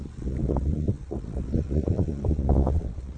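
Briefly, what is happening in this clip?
Wind buffeting the microphone.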